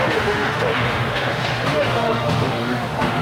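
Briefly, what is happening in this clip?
Indistinct voices talking in a large hall, with a few sharp knocks.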